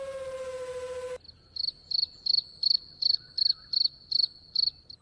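A steady high whine, typical of an FPV drone's motors, cuts off abruptly about a second in. An insect then chirps about nine short, high-pitched pulses at roughly two to three a second.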